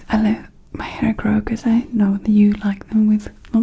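A woman's voice close to the microphone in short, whispery syllables, with no clear words.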